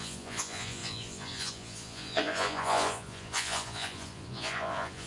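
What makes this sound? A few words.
water splash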